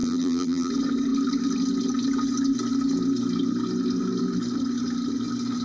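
Water from a homemade cement fountain's cascade pouring steadily into its pond, recorded from inside a glass jar under the water, with a steady low hum beneath the splashing.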